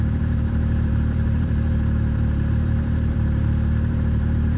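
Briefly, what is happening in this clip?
A trail vehicle's engine running at a steady cruising speed, heard from on board, with a constant low drone and no change in pitch.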